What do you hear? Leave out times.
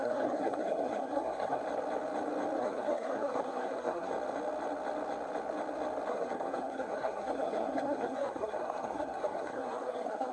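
Miniature railway train running steadily along the track, its locomotive and wheels making a continuous mechanical running noise.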